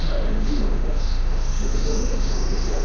Ambience of a quite active street where people are doing small work and some passing and chatting, birds.
(Binaural: Dpa4060 into Shure FP24 into Sony PCM-D100)